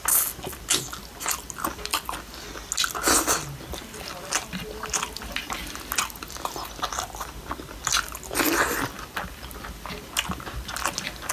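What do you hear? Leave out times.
Close-miked chewing of hand-eaten rice with chicken curry and gravy, with irregular wet mouth clicks and smacks.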